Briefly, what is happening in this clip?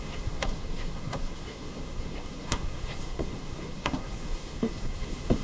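Footsteps on the wooden planks of a boardwalk and pier at a steady walking pace.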